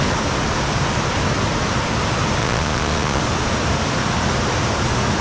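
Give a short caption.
Waterfall pouring onto rock: a steady, even rushing of water.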